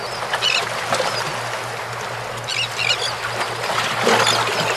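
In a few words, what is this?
bird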